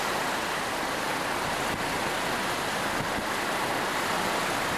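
Strong wind of about 20 mph rushing around a spinning vertical-axis wind turbine rotor, loaded while charging batteries: a steady whooshing noise with no distinct hum or knocks.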